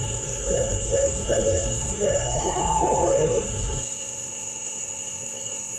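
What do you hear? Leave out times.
An owl hooting.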